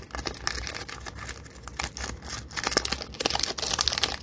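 Foil wrapper of a Yu-Gi-Oh booster pack crinkling and tearing as it is pulled open by hand, opening easily. The crackle grows louder and denser about three seconds in.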